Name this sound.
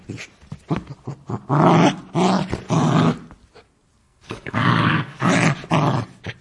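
dog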